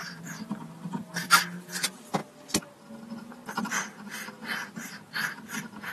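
Small hand file rasping along the edge of a wooden gunstock in faint, short strokes, about two a second, shaping the stock.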